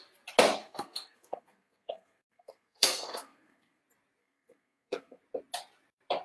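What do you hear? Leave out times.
Plastic food containers being handled.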